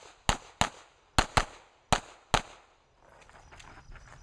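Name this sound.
pistol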